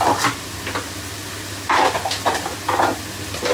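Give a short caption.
A few scattered sharp clicks and knocks of kitchenware being handled.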